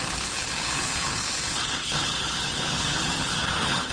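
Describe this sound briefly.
MIG welder laying a continuous weld bead.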